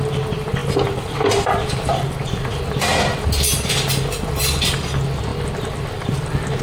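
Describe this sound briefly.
Fish curry bubbling at a steady boil in a pot on the stove, with a few sharp clinks of cookware.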